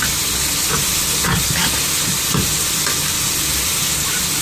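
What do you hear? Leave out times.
Crab sticks being grated on a metal box grater: a few light knocks and scrapes of the grater over a steady, faint sizzling hiss.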